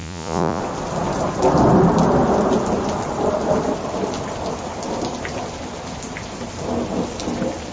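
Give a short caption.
Steady rain falling, with two long rolls of thunder.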